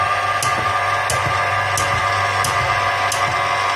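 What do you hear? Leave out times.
Hemauer Miniatur de Luxe jukebox selector mechanism running.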